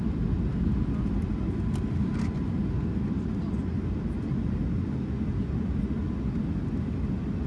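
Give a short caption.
Boeing 737 MAX airliner cabin noise: a loud low rumble of the engines and airflow that slowly eases over the stretch.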